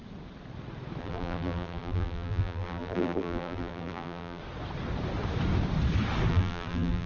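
Wind buffeting the camera microphone in uneven gusts, a low rumble that grows stronger in the second half.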